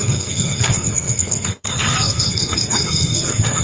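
Crickets chirping steadily in a fast, pulsing high trill. All sound cuts out for a split second a little under two seconds in.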